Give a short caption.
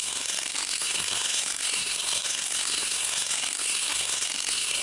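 A homemade LEGO Technic wave generator running steadily, its motor and gears clattering, while waves slosh and splash in a small glass tank.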